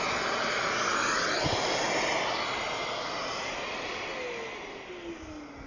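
Festool CT 36 dust extractor running with a steady rush of air, then switched off and spinning down: the rush fades and the motor's tone falls steadily in pitch over the last couple of seconds.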